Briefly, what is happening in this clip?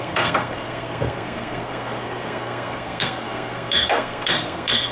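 Air hockey play.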